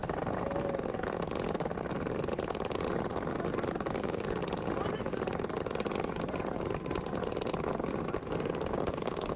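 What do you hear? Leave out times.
A large fireworks display going off without pause.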